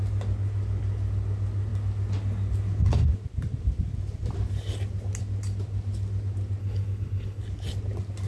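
A steady low electric hum, with small clicks and scrapes of chopsticks and a spoon against a plastic bowl during eating. One loud thump comes about three seconds in.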